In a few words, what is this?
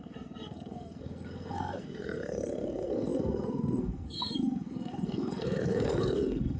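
wind noise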